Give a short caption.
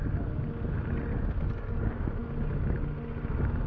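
BMW G310GS motorcycle's single-cylinder engine running steadily while the bike rides along a rough, wet dirt lane.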